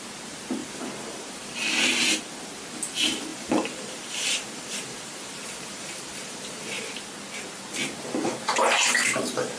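Mühle R106 safety razor with a Gillette 7 O'Clock Sharp Edge blade scraping through lathered stubble in short, quiet strokes, a few seconds apart. A louder burst of sound comes near the end.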